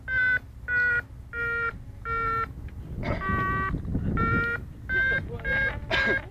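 RC glider telemetry variometer beeping: short regular tones, about one and a half a second, whose pitch shifts slightly. The glider is climbing, going up from 150 to 200 metres without its motor. A rougher, louder stretch interrupts the beeps near the middle for over a second before they resume.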